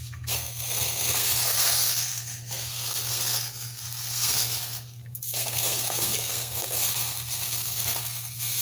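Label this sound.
plastic bag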